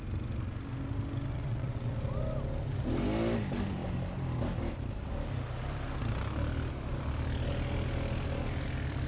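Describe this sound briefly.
ATV engine running steadily under way, a constant low drone.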